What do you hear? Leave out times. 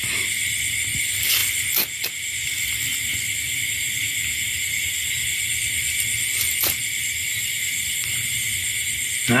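A steady, high-pitched chorus of night insects. Scattered sharp clicks sound over it.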